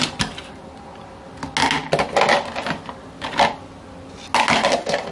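Plastic parts tubs being moved about and small metal engine parts handled on a work mat: a string of irregular clicks and knocks.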